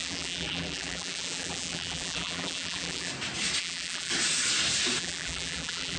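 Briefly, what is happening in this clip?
A damp cloth towel rubbing over the face of a milk pump receiver panel in a quick run of short wiping strokes.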